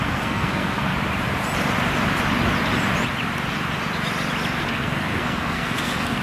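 Steady outdoor background noise, an even hiss, with a few faint bird chirps over it.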